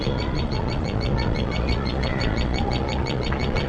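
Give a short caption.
Common tailorbird calling in repeated bouts of sharp chirps, behind a fast, even, high-pitched pulsing.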